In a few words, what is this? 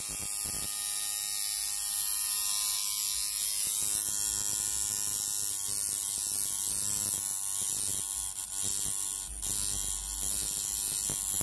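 tattoo machine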